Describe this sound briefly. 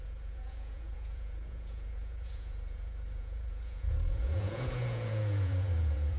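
Mazda CX-5 engine heard through an HKS Legal Max axle-back exhaust with carbon tips. It runs at a steady idle.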